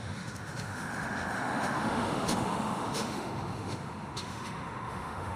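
Road traffic passing, a rushing sound that swells about one and a half seconds in, eases off, and builds again near the end, with a few sharp clicks in between.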